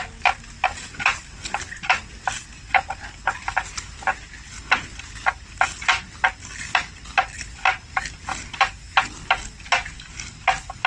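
Water buffalo grazing: the crisp rip of grass being torn off by mouthfuls, again and again in an irregular run of about two or three sharp tugs a second.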